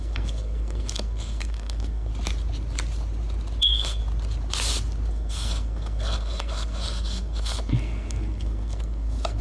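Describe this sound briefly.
Sheets of rolled paper rustling and crinkling, with scattered light clicks and scrapes, as a rolled paper blade is slowly pushed into a rolled paper tube by hand.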